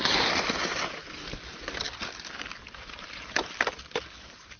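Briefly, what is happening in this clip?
Dry forest litter and twigs crackling and snapping as they are disturbed.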